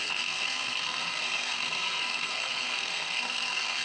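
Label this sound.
milling machine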